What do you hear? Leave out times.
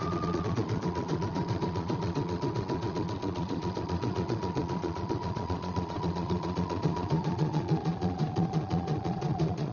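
CNY portable computerised embroidery machine, covers off, stitching a design: rapid needle strokes under a motor whine that rises and falls in pitch as it runs.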